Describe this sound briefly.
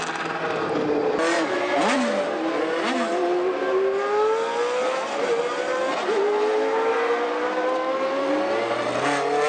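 Historic Formula One racing engines running hard as cars accelerate and pass one after another.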